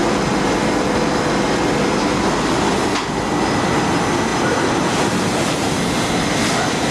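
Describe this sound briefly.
Rice husk fired steam boiler plant machinery running: a loud, steady mechanical din with a faint steady hum through it.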